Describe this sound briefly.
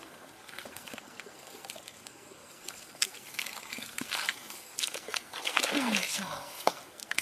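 Digging into a wet, muddy stream bank with a small hoe: a string of sharp knocks as the blade chops into mud, with wet slopping and splashing in shallow stream water.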